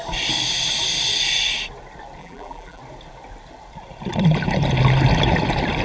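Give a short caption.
Scuba diver breathing through a regulator.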